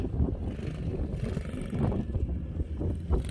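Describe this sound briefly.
Small dirt bikes running at a distance, heard under heavy wind buffeting on the microphone.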